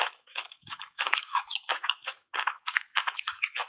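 Ice coated in matcha powder being crunched and chewed in the mouth: a quick, irregular run of short crisp crunches, about three or four a second.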